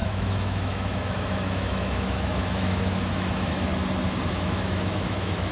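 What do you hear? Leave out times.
Kubota combine harvester's diesel engine running with a steady low hum.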